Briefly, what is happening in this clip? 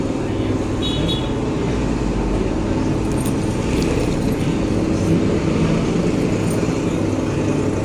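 Metal lathe running steadily, its chuck spinning a cylindrical gate-wheel roller: an even machine hum with a constant whine from the drive.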